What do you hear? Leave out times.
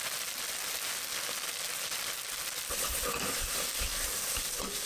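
Chopped onions frying in sunflower oil in a stainless steel pot over high heat.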